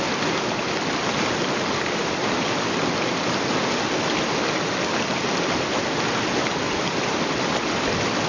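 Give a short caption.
Mountain stream rushing steadily over rocks.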